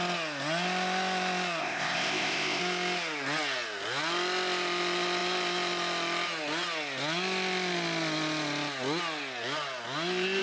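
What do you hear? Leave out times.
Two-stroke chainsaw cutting into a wooden log for a carving. The engine pitch dips and recovers over and over as the throttle is worked and the chain bites into the wood.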